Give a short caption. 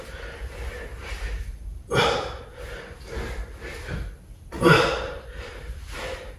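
A man panting hard between dumbbell snatch reps.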